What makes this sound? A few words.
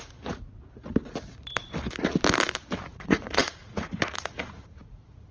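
slime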